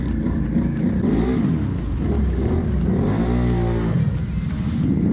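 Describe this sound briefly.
Can-Am Renegade X-MR 1000R's V-twin engine revving hard as the ATV drives through a deep mud hole, its tyres throwing mud and water.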